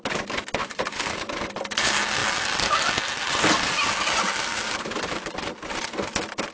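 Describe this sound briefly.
Irregular clicks and knocks.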